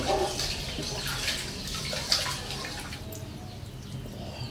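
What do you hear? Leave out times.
Rice being washed by hand in an aluminium pot: grains stirred in water and the water poured off.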